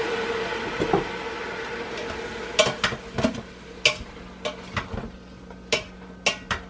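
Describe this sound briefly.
A wooden spoon knocking and scraping against the stainless steel inner pot of an Instant Pot as sautéing mushrooms are stirred.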